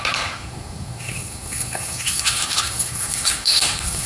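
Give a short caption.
Small plastic pots and lids clicking and tapping as they are handled. Two longer stretches of scraping and rustling as a clear plastic spoon scoops glitter out of a small jar.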